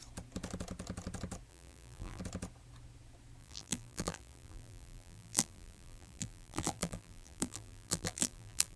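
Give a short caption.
Computer keyboard keystrokes: scattered single key presses and short quick runs of taps, as keys are pressed to scroll through text in an editor, over a low steady hum.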